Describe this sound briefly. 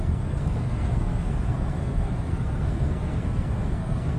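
Scania truck cruising at steady motorway speed, heard from the cab: a constant low engine drone over even tyre and road rumble.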